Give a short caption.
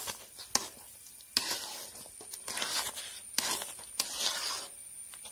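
A metal spatula scraping and folding thick banana halwa in a wide metal pan.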